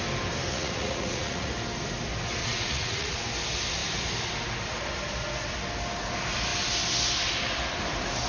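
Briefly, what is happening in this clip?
Steady mechanical background noise.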